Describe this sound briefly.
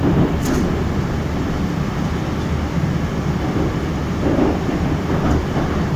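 Moscow metro train running through the tunnel between stations, heard inside the car: a steady rumble of wheels on rail. A few brief knocks come through it.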